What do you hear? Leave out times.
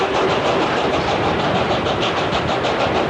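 Steam locomotive 520, a South Australian Railways broad-gauge 4-8-4, working a heavy train: a steady, loud mix of exhaust beat and carriage wheels on the rails, with a fast, even pulse, heard from an open carriage window.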